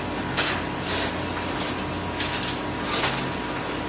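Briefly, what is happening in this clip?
Clear plastic bag of frozen mini tacos crinkling in a series of short, irregular rustles as it is handled and the tacos are taken out onto a baking sheet.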